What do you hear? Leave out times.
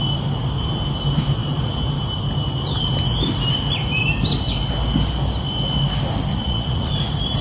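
Outdoor ambience of insects and birds: a steady high-pitched insect drone of several fixed tones.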